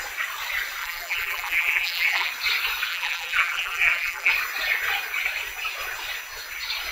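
A large crowd applauding, heard faintly as a steady, even clatter of many hands clapping.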